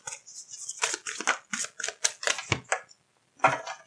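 A deck of tarot cards being shuffled by hand: a quick run of crisp card flicks and rustles, then a short pause and a single tap as a card is put down on the table near the end.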